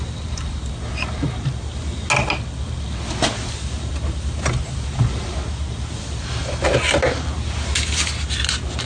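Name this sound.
model locomotive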